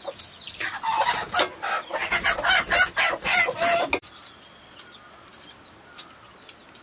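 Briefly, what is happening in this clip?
Chickens clucking close by, over the clicking and scraping of a metal spatula stirring greens in an iron wok.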